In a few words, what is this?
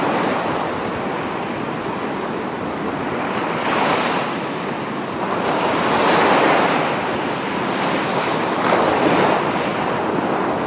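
ocean waves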